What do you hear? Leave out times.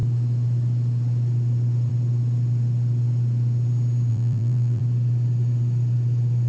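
Turboprop airliner's engines and propellers at takeoff power, heard from inside the cabin as a loud, steady low drone.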